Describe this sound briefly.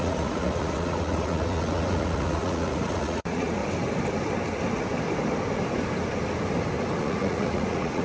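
A river flowing: a steady, even rush of water.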